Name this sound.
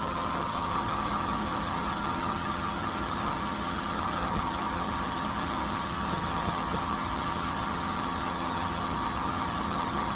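fluid exchange machine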